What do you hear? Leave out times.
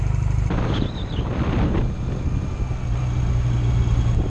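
Honda Rebel motorcycle engine running steadily while riding, with road noise.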